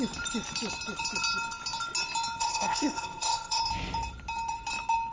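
Bells clinking and ringing without a break, with short falling animal calls among them.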